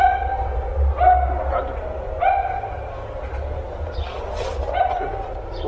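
A dog barking, four short barks spaced unevenly, over a steady low rumble.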